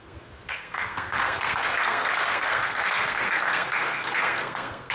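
Audience applauding, starting just under a second in and stopping near the end.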